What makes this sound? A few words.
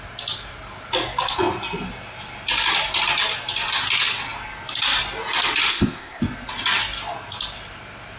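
computer keyboard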